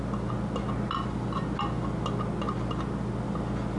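A spatula scraping and tapping green chilies out of an opened tin can: a string of light, irregular clicks, with two sharper knocks near the end.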